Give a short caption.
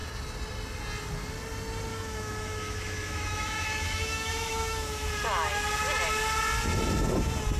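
Z-2 bicopter's two electric rotors whining in flight, a steady pitched hum that wavers up and down as the motors correct against gusts.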